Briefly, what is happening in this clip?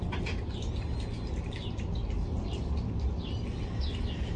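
Cats chewing raw chicken, a stream of short wet clicks and smacks, with small birds chirping now and then.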